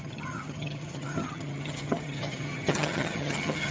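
Meat cleaver chopping chicken on a wooden chopping block: several irregular chops, most of them after the first second, over a steady low street hum.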